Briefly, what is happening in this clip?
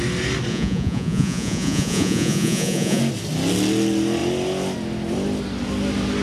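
Off-road race truck engine revving hard under acceleration.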